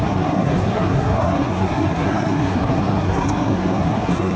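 Steady mechanical rumble of a workshop background, even and unbroken, with a few faint light clicks.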